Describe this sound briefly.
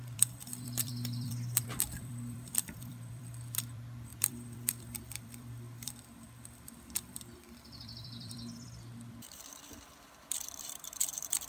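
Small hand-built Lego fidget spinner being spun and handled between the fingers: many light plastic clicks and brief rattles of Lego bricks.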